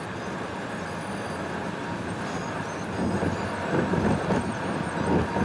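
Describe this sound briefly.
Car driving along a country road, heard from inside the cabin: steady engine and tyre noise with irregular small knocks.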